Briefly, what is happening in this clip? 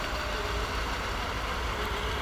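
Steady low engine rumble with faint, even background noise and no distinct events.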